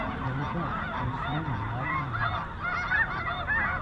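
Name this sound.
snow goose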